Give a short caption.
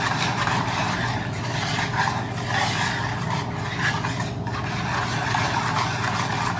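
Wire whisk beating a runny yogurt mixture in a plastic bowl: a steady scraping swish of the wires against the bowl and through the liquid.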